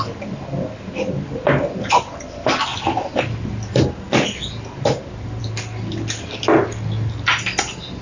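Eating and table noises: irregular sharp clicks and knocks from drink cups, plastic cutlery and food boxes handled on a table, with a low steady hum starting about halfway through.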